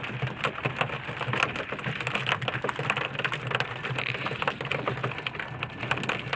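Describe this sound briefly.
Steady crackling hiss of seawater splashing against a small boat's hull, over the low steady hum of its outboard motor running.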